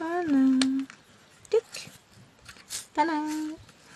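A woman's voice making two drawn-out wordless sounds, like a hum or a held hesitation 'euh': the first slides slightly down in pitch, the second holds level. A few faint clicks sound between them.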